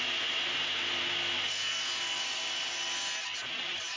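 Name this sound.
table saw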